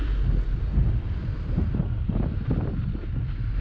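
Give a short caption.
Wind rumbling over a bike-mounted GoPro's microphone while riding, with irregular crunching and rattling from bicycle tyres on packed snow.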